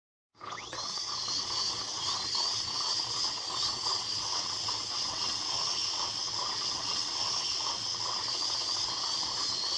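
High-pitched dental drill starting about half a second in and then whining steadily, its pitch wavering slightly, as it drills out a cavity in a decayed molar.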